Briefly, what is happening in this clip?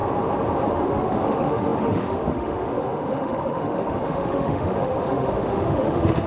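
Takachiho Amaterasu Railway trolley car running along the track: a steady rumble of wheels on rail.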